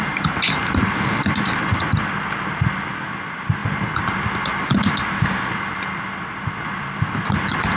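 Typing on a computer keyboard: runs of quick keystroke clicks, with a flurry at the start, a few about five seconds in and another flurry near the end, and short pauses in between.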